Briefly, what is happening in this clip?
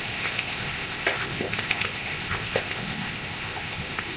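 Thin-sliced lamb sizzling steadily in a frying pan as it is stir-fried, with scattered clicks and scrapes of the wooden spatula against the pan.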